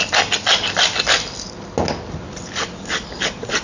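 Hand-held grinder mill being twisted to grind salt and pepper over a raw beef steak: a quick run of grinding clicks for about the first second and a half, then a few more scattered turns.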